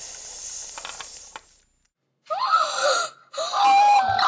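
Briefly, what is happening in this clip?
A hiss.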